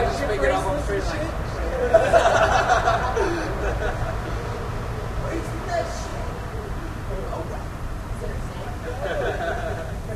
Extended teenage or older voices, party, Canadian, distant (2011). Sony M10.